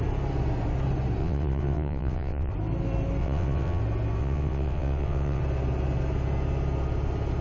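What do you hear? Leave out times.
Kubota tractor's diesel engine running steadily, heard from inside the cab while it works in the snow.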